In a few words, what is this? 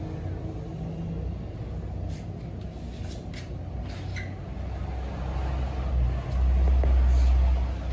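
rumble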